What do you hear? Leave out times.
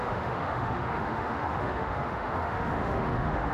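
Steady road traffic noise, an even wash of sound with no single vehicle, horn or train standing out.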